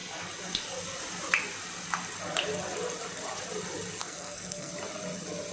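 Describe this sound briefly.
Malpua batter frying in hot oil in a pan.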